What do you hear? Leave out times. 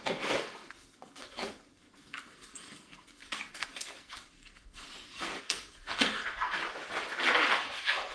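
A greyhound dam shifting about on blankets in a plastic whelping pool and nosing at a newborn puppy.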